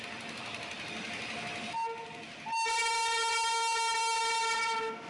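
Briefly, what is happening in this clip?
Air horn of a WAP-7 electric locomotive arriving at the platform.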